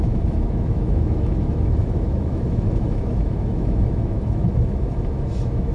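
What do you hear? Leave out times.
Steady low rumble of a car driving on an open road, heard inside the cabin: engine and tyre noise.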